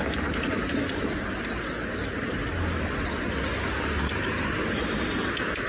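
Steady low rumble of a bicycle ride: wind buffeting the microphone and tyres rolling over pavement, with a few light clicks near the end.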